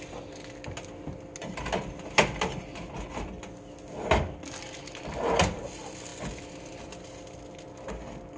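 A few knocks and clatters of a black plastic slotted spatula handled against a nonstick frying pan, the loudest two a little past the middle, over a steady low hum.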